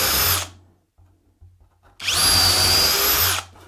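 Cordless drill boring pilot holes into spruce. One run ends about half a second in. A second run starts about two seconds in, whines up to speed, holds steady for about a second and a half, then stops.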